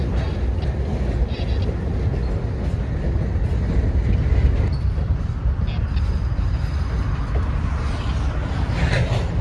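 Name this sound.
diesel locomotive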